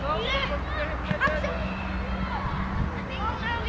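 Children's voices calling and shouting out on a playing field during a game of football, short high-pitched calls overlapping one another, over a steady low hum.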